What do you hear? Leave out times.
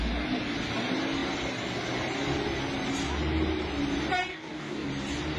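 Loaded light cargo truck driving by on a wet road: steady engine and tyre noise.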